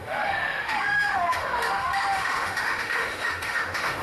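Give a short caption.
People talking, with a few sharp clicks in between.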